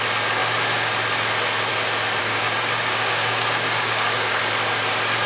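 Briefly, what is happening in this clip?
2002 Pontiac Grand Prix's 3800 Series II 3.8 L V6 idling with the hood open, with a steady high-pitched whine over the engine note.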